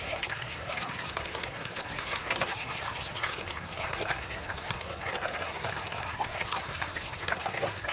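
A stream of running water splashing steadily over a small plastic toy airplane and the hands rinsing it, with water trickling away across the basin floor.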